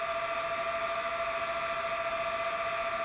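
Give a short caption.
Small 40 mm San Ace 40 cooling fans of a Dell CS24-SC 1U server, only two of the four fitted, running at high speed with a loud, steady high-pitched whine and rushing air while both Xeon CPUs are under full Prime95 load.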